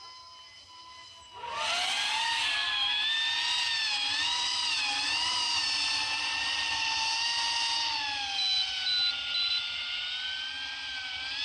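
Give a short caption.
Electric motors and propellers of a home-built VTOL RC plane in flight: a high whine whose pitch wavers up and down with the throttle.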